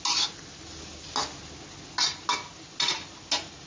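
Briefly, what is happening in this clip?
Metal wok spatula scraping and clacking against a metal wok in a run of quick stirring strokes, about twenty, while stir-frying angled gourd and egg, over a steady low sizzle.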